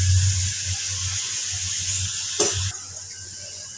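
Ghee-brushed paratha sizzling softly on a hot iron tawa, over a low steady hum. A light knock comes about two and a half seconds in, and the sizzle grows quieter just after it.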